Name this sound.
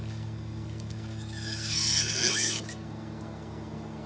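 shock absorber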